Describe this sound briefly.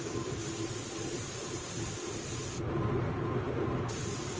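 Steady rushing air with a low hum from a powder-coating booth: the booth fan running, with the hiss of the powder-coating gun's air.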